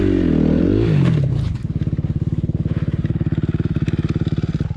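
Motor vehicle engine revving, its pitch rising and falling, then settling about two seconds in into a steady idle with an even, rapid pulse.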